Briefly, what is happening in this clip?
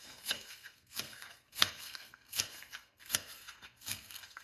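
Knife slicing a head of cabbage on a plastic cutting board.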